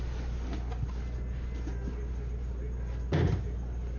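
A cardboard inner case of trading cards set down on a table with a single sharp thump about three seconds in, after faint handling of the boxes. A low steady hum runs underneath.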